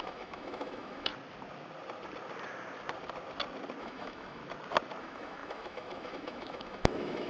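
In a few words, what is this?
room noise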